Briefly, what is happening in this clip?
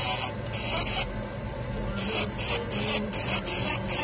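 Fiber laser marking machine engraving metal pigeon rings.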